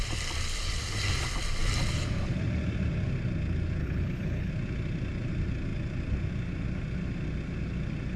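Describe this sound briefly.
MINI Cooper S Countryman ALL4's 2.0-litre turbocharged four-cylinder engine pulling the car over a muddy off-road track.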